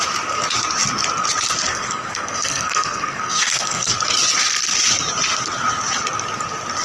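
Footsteps and dry brush crackling and rustling in an irregular patter as someone walks through scrub, with the loudest rustle about three and a half seconds in. A thin steady tone sounds underneath.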